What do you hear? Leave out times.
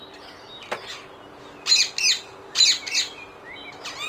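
Rose-ringed parakeet calling: short, shrill calls given in quick clusters.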